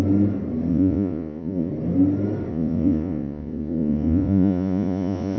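Leaf blower running outside, its pitch rising and falling repeatedly as it is revved, then settling into a steady drone about four seconds in.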